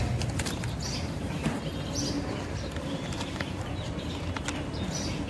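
Bird calls in the background, short and recurring, with a few light clicks of plastic toy car wheels being handled and pushed onto a metal axle.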